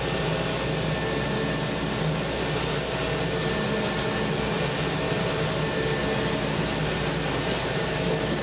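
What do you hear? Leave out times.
Concrete plant machinery and a truck mixer running steadily while steel fibres are dosed into the mix. A loud constant drone with a high whine over a low hum.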